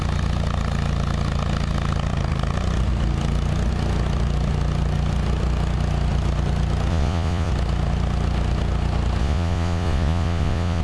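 Small gasoline engine of a trailer-mounted hot-water pressure washing rig running steadily; its pitch shifts slightly about two and a half seconds in and then holds.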